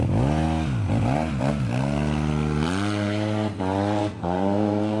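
Maxi-scooter with an aftermarket exhaust, loud and deep, revved up and down several times. It then pulls away, the pitch rising and holding steady, with two short dips near the end.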